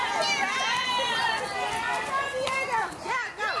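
Young children's voices calling out, several high voices overlapping, with a few short knocks in the second half.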